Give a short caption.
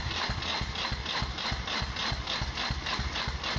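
Ford compact diesel tractor engine turned over on the electric starter.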